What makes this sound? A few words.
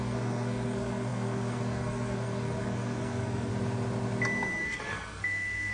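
microwave oven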